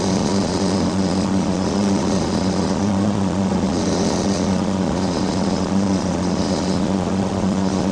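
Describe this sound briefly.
Cirrus SR22's six-cylinder piston engine and propeller droning steadily, heard inside the cabin.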